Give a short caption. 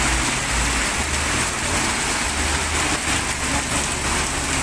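Heavy rain pouring onto a wet, flooded street: a steady hiss. Underneath it is the low rumble of cars and motorbikes driving through the water, swelling and fading as they pass.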